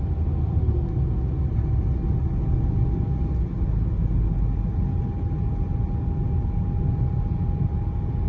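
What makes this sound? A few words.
car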